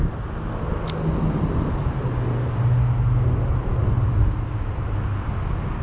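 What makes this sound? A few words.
traffic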